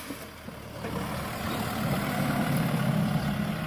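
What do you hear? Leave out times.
Kubota M6040 tractor's diesel engine running as the tractor pushes over a concrete toilet structure.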